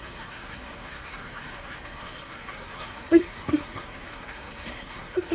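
Steady hiss like running water from a tap, with a few short, louder sounds a little past halfway and again near the end.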